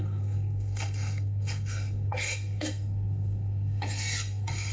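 Kitchen knife cutting ginger on a wooden chopping board: a handful of separate chops and scrapes of the blade across the board, over a steady low hum.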